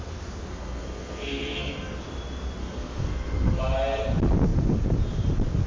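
Whiteboard marker squeaking in short strokes as words are written, with a low rumble and knocking from the board and the clip-on microphone that grows louder from about halfway through.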